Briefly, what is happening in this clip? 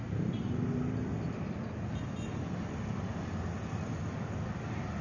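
Steady street traffic noise from motorcycles and cars passing on a busy road, with no single event standing out.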